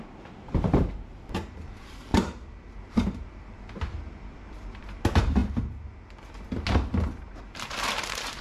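Scattered knocks and thuds of things being handled and set down, then a stretch of rustling, crinkling noise near the end.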